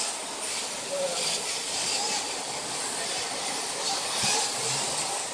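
A pack of rear-wheel-drive radio-controlled drift cars sliding through the corners, their electric drivetrains and hard tyres on the smooth track floor making a steady hiss.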